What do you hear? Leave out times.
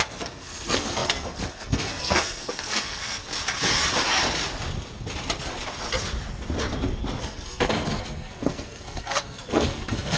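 Fire hose stream spraying water onto burning debris.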